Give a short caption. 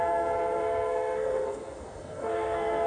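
Sound-equipped model diesel locomotive blowing its chord horn through its onboard speaker: two long blasts and a short one, the long-long-short opening of a grade-crossing signal.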